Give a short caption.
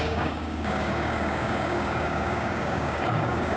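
Komatsu PC120 excavator's diesel engine running steadily under working load as it digs, with a low hum and hydraulic strain.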